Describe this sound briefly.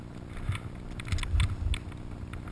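Wind buffeting a helmet-mounted camera's microphone while snowboarding downhill, with the board sliding over snow.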